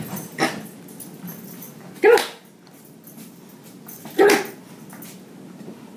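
Chihuahua barking twice, two short sharp barks about two seconds apart, after a few light knocks and scuffles near the start.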